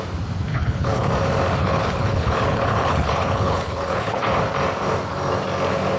Poznan, university campus construction site - another construction site
at the beginning of the recording a truck passing just by the mics, then various construction sounds